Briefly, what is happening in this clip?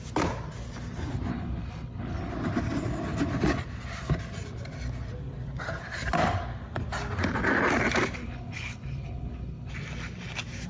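Cardboard gift box and paper packaging being handled: rustling, rubbing and scraping, broken by several sharp taps and knocks of card against card.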